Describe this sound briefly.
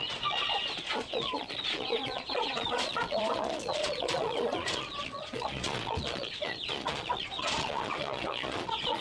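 A flock of domestic chickens clucking, many birds calling over one another without a break.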